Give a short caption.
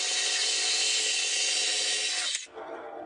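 Bandsaw running and cutting lengthwise through a wooden block, a steady motor hum under the noisy rasp of the blade in the wood.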